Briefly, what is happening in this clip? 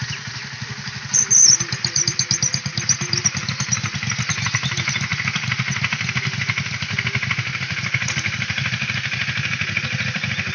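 A steady low engine-like drone with a rapid pulsing texture runs throughout.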